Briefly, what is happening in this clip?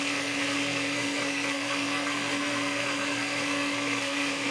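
Nutribullet Prime blender running, blending cashews and water into a sauce.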